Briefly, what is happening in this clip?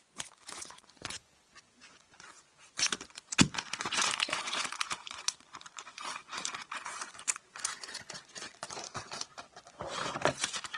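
Packaging and plastic containers being handled: rustling and crinkling in irregular bursts, with scattered clicks and knocks.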